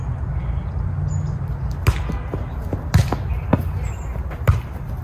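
A volleyball being struck by hands and forearms during a rally: four sharp smacks, roughly a second apart, starting a little past one and a half seconds in, with the third one fainter. They sound over a steady low rumble.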